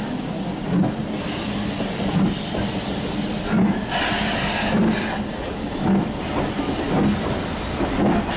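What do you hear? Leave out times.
BR Fairburn 2-6-4 tank locomotive 42085 starting away under steam.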